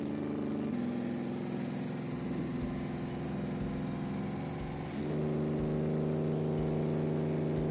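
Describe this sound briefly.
Enclosed lifeboat's diesel engine running steadily, heard from inside the cabin.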